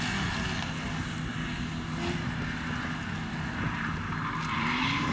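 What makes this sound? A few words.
car engine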